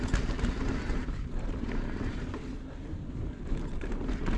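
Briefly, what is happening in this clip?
Yeti SB160 mountain bike riding fast down a rocky dirt singletrack: a steady roar of knobby tyres on dirt, with frequent sharp clacks and rattles from the bike over rocks and bumps.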